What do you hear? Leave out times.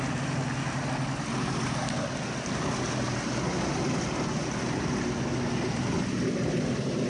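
Yamaha 150 HP V6 two-stroke outboard (OX66 Saltwater Series II) running in the water, with its engine note stepping up and down in speed a few times.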